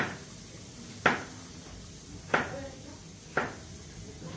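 Chef's knife chopping down through food onto a plastic cutting board: four sharp knocks, a little over a second apart.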